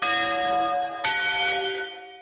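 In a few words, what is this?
church bell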